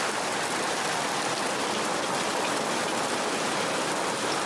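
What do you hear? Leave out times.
Heavy monsoon rain pouring steadily on trees, paths and roofs: a dense, even hiss that shifts a little in tone a few times.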